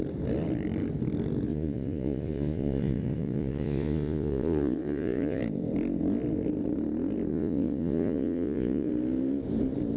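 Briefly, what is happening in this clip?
Several motocross bikes racing, their engines revving up and down through the gears over one another without a break.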